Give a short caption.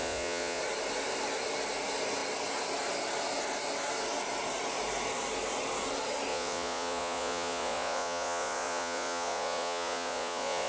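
Handheld hair dryer blowing steadily while it is worked over a wet dog's coat, its tone shifting slightly as the nozzle moves.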